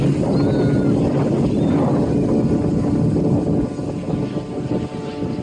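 Aircraft engine noise from a plane flying past, a steady drone over a noisy wash, easing off somewhat in the last couple of seconds.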